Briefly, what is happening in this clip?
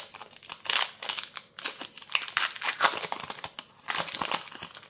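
Foil wrapper of a Magic: The Gathering collector booster pack crinkling and crackling irregularly as it is handled and opened.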